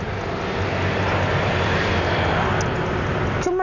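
A motor vehicle going by: a steady rush of engine and road noise that builds toward the middle and cuts off suddenly near the end, where a voice begins.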